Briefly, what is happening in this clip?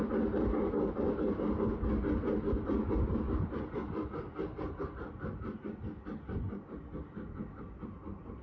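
Steam locomotive working hard with a train of coaches, its exhaust chuffing in a fast, even beat.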